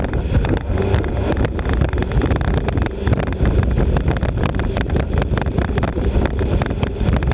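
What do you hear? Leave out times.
Alfa Romeo Autodelta 2.5 V6 of a vintage three-point racing hydroplane running hard at speed, a loud, steady din mixed with rushing water and wind.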